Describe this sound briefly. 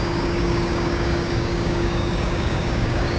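Creek water rushing steadily through a riffle, with a constant low hum underneath.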